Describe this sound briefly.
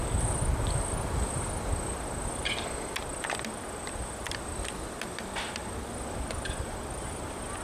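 Insect chirping.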